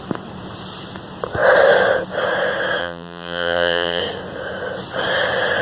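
Close, heavy breathing into the microphone: four noisy breaths in and out, each about a second long, beginning a little over a second in.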